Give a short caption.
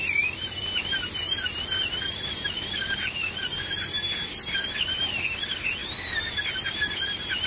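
High-speed dental handpiece with a round bur drilling dry, without water coolant, into a decayed tooth to cut the access opening to the pulp chamber. It gives a continuous high whine whose pitch wavers up and down as the bur bites.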